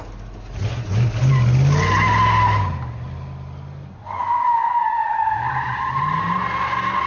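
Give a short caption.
American muscle car drifting: its tyres squeal in four long skids, each a sustained wavering shriek. The engine runs underneath throughout and surges loudly between the first two skids.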